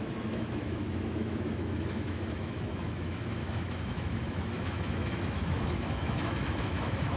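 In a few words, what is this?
freight train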